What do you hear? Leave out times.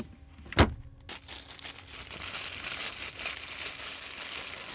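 Food being handled out of a portable fridge.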